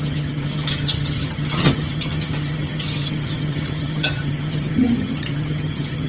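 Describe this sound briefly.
Cutlery and dishes clinking: a few sharp clinks of a spoon against tableware.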